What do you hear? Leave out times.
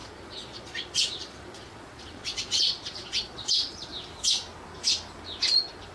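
Eurasian tree sparrows chirping at a seed bowl.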